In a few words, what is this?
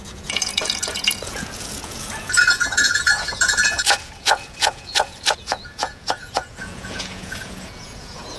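rooster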